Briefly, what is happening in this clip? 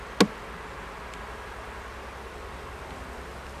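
Steady buzzing hum of a mass of Saskatraz honeybees flying around an opened hive while their frames are handled.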